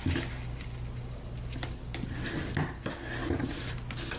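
Card stock being folded and creased with a bone folder on a tabletop: paper handling with several light, sharp taps.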